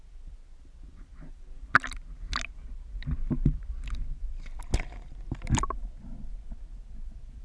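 Water sloshing and splashing as a large pike is lowered into the lake beside the kayak and released, with several sharp knocks and splashes, the loudest about two seconds in and around five to six seconds in. Part of it is heard muffled as the camera dips under the surface.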